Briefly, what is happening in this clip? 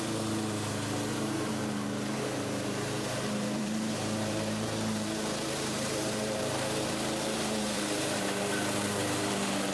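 Dixie Chopper Zee 2 zero-turn riding mower running steadily, its engine and blades cutting through thick, month-overgrown grass. The engine note wavers slightly up and down as it works under the load.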